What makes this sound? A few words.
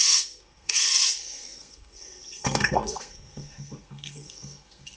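wire brush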